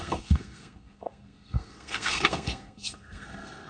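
Paper pages of an old magazine being turned and handled: faint rustling and a few soft taps, with the fullest rustle a little after two seconds in.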